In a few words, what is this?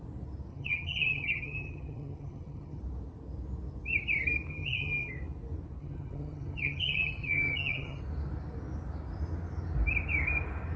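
bird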